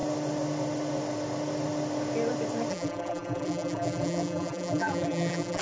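Tinius Olsen universal testing machine running steadily as it pulls a steel coupon in tension: a constant hum with one steady mid-pitched tone over a low drone.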